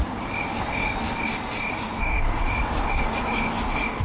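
A car's engine and exhaust rumbling low, getting louder from about two seconds in as it approaches, with a high chirp repeating about three times a second over it.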